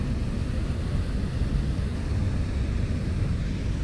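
Wind buffeting the camera microphone: a steady low rumble with no distinct events.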